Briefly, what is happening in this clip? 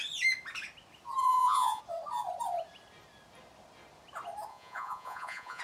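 Australian magpie singing: a warbling run of gliding, rising and falling notes in several phrases.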